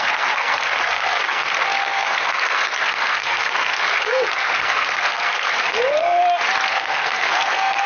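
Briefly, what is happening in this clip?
Large audience applauding steadily and loudly throughout.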